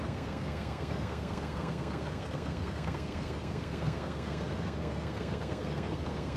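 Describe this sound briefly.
River cobbles and crushed coal pouring continuously out of a barge's cargo pile, a dense steady rush and clatter of tumbling stones, with a steady low hum underneath.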